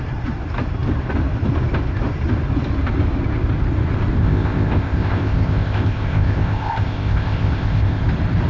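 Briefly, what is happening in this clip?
Steam locomotive hauling a train, with a fast, regular beat.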